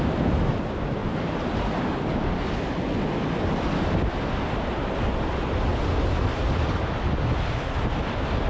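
Whitewater rapids rushing steadily, with wind and water buffeting the microphone of a camera worn on a kayaker's life jacket.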